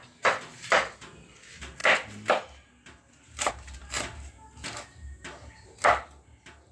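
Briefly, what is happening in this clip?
Kitchen knife chopping garlic cloves on a wooden cutting board: about ten sharp, irregular chops, some coming in quick pairs, with short pauses between.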